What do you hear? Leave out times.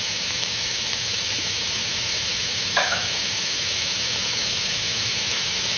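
Sofrito of onion, green bell pepper and garlic sizzling steadily in oil in a pan, with a few sharp clicks and one dull knock from the cook's spoon as it is stirred.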